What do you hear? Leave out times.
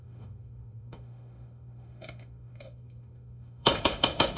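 Quick runs of sharp taps, three to five at a time, as a spatula is knocked against the rim of a cooking pot to shake off pesto scraped from the jar, with small scraping clicks between them.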